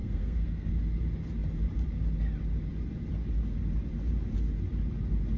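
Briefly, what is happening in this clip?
Cabin noise of a Boeing 737-800 rolling on the ground after landing: a steady low rumble from its idling engines and wheels.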